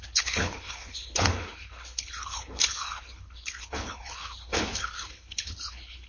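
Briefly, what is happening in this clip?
A person biting and chewing mouthfuls of freezer frost: a run of irregular crunches, a few much louder and sharper than the rest.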